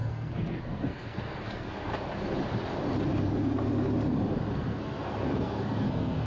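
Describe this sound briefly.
Road traffic running on the road below, a steady low rumble with wind on the microphone.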